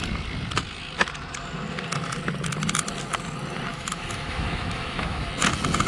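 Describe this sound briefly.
Wind rushing over the microphone of a camera mounted on a moving bicycle: a steady, heavy rumble of noise.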